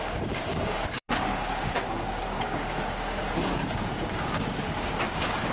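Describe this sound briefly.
Vehicle driving on a rough dirt hill road, heard from on board: steady engine and road noise with frequent knocks and rattles.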